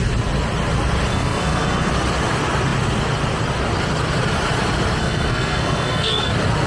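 Motor scooters riding through street traffic, heard from a moving scooter: a steady engine and road rumble, strongest in the low end, with a brief high tone near the end.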